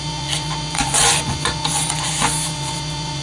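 Envelope paper being handled and slid on a plastic paper trimmer: a short scratchy rustle about half a second in, a fainter one later, and a few light clicks, over a steady electrical hum.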